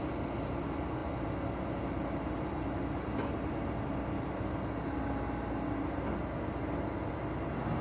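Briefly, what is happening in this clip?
Heavy military truck's diesel engine running steadily while it powers the hydraulic loader crane.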